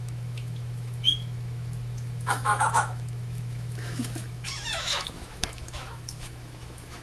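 A steady low hum, with a short high chirp about a second in and a brief animal call about two and a half seconds in, then a rustle as things are handled.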